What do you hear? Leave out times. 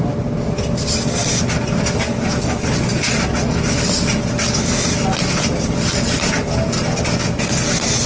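A pug sniffing with its nose against a shag carpet as it noses at a beetle, with scattered short clicks and scratchy rustles.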